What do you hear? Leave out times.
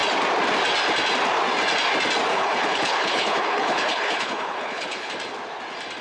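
A train passing close by, its wheels clattering over the rail joints.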